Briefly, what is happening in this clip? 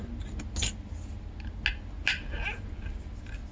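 Small clicks and taps of tools and fingers on a smartphone's plastic frame and internal parts as it is taken apart, scattered and irregular.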